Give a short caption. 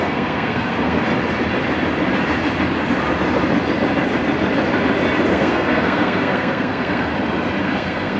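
Freight cars of a passing manifest train (tank cars, covered hoppers and boxcars) rolling by on the rails, a steady clatter and rumble of wheels on track.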